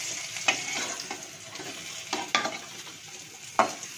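Metal spatula stirring spices sizzling in oil in an aluminium kadai: a steady frying hiss, with several sharp scrapes as the spatula drags across the pan.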